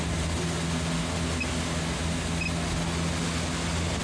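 Steady low drone of a boat's engine running at constant speed, with wind and water hiss over it.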